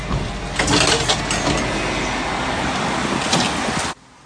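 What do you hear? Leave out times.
Steady rumble of a public-transport vehicle's interior.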